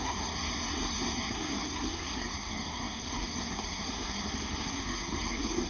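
Steady outdoor background ambience: an even hiss with a low rumble underneath and no distinct events.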